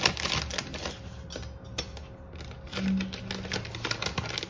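A run of small clicks and crinkles from kitchen handling, thickest in the first second and again around three seconds in.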